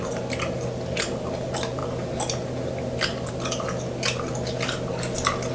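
Close-miked chewing of bubblegum: irregular wet smacks and clicks of the mouth working the gum, over a steady low background hum.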